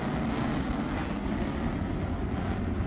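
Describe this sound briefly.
F-35 Lightning II fighter jet making a pass on afterburner, its single turbofan engine heard as a steady, loud rush of jet noise that grows a little louder.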